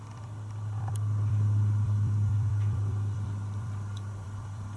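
Porsche Boxster's engine and tuned exhaust giving a steady low drone at constant revs, swelling about one and a half seconds in and then easing off. A single sharp click sounds just before it.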